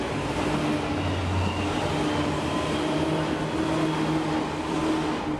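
Seibu Shinjuku Line electric train passing a level crossing, its wheels and motors making a loud rumble that falls away about five seconds in as the last car clears. The crossing's warning bell keeps ringing through it.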